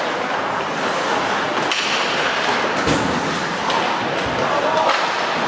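Ice hockey play in an arena: skates scraping the ice and sticks clacking, with two dull thuds about three and a half and nearly four and a half seconds in.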